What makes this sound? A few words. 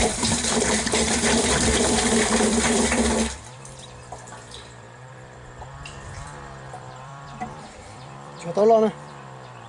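liquid pouring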